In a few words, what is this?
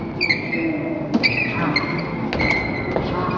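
basketball game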